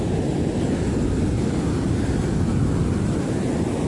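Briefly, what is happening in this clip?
Ocean surf breaking and washing up the beach, mixed with a steady rumble of wind on the microphone.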